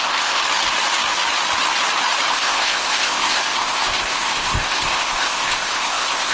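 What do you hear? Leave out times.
Many wooden ratchet rattles (kereplő) cranked together by a group of boys: a dense, continuous clattering of wooden clappers, the Holy Week noise sounded in place of the silent church bells. It grows gradually quieter.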